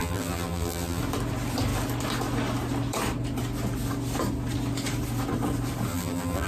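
Handheld box cutter slitting the tape on a cardboard box, then the cardboard flaps pulled open and the contents handled: scattered scrapes and clicks, the sharpest a little over two and a half seconds in, over a steady low hum.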